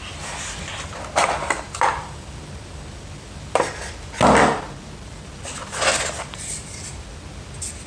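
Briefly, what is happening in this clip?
Handling of a cardboard tablet box and its packaging: knocks, clicks and rustles as pieces are lifted out and set down.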